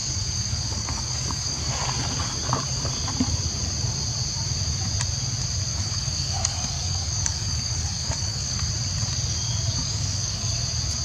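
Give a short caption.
A steady, high-pitched chorus of insects, a continuous buzz at two pitches.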